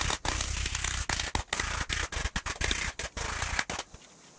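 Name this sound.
English wheel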